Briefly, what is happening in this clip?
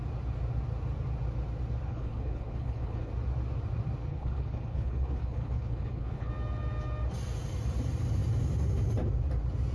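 Hitachinaka Seaside Railway KiHa 3710 diesel railcar under way: a steady low rumble of engine and wheels on the rails.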